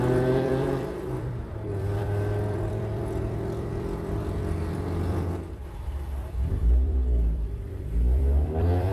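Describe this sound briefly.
Honda Prelude Si's H23A1 four-cylinder engine heard from inside the cabin, accelerating.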